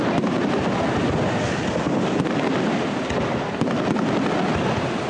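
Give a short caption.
Aerial fireworks display: a dense, continuous barrage of shell bursts, with bangs and crackling going off in quick succession throughout.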